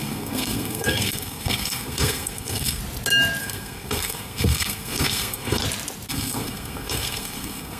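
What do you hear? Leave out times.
Wooden chopsticks tossing wet grated beetroot in a ceramic bowl: irregular clicks and taps of the chopsticks against the bowl, some ringing briefly, over the soft wet rustle of the shredded beet being turned.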